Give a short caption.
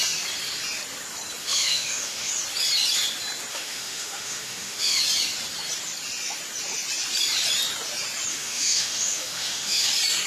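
Small birds chirping.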